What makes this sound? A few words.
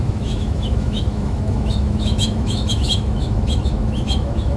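bird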